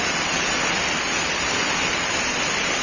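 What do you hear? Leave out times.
Sandblaster nozzle blasting abrasive onto a motorcycle engine: a loud, steady hiss.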